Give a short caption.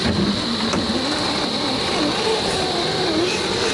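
1/10-scale SCX10 III RC crawler's brushed motor and gears whining as it crawls over rocks, the pitch rising and falling with the throttle.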